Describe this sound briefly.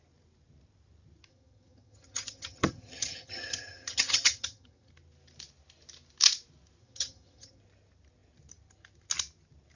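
Plastic pyraminx puzzle being turned by hand during a speed-solve: its pieces click and rasp in irregular bursts of quick turns.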